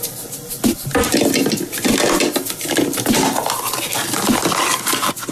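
A large hollow plastic nesting egg is handled and pulled open by hand. The plastic shell halves give irregular clicks, knocks and rubbing sounds.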